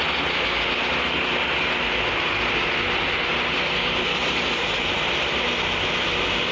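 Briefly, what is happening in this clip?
Lucas Mill swing-blade sawmill running steadily, its engine and circular saw blade cutting along a log as the carriage is pushed down the rails.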